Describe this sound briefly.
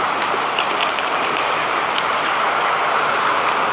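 Steady rushing of a shallow, rocky creek flowing over stones, with a few faint scattered ticks.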